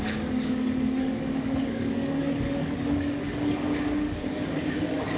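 Lagazuoi aerial cable car running: a steady mechanical rumble with a hum that slowly rises in pitch, and a few faint clicks.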